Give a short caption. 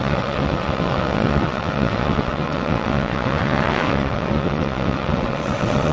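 Wind rushing over a bike-mounted camera's microphone as road bikes ride fast in a group, with road noise underneath.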